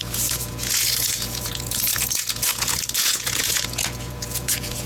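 Foil wrapper of a hockey card pack crinkling and tearing as the pack is opened, in a few short rustling bursts over a steady low hum.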